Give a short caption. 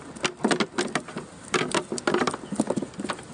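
Cast net being shaken out over a plastic crate to free the caught prawns.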